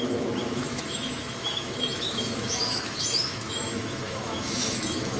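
Background murmur of distant people's voices, with several short bird chirps near the middle.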